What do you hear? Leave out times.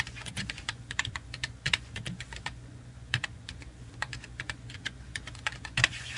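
Typing on a computer keyboard.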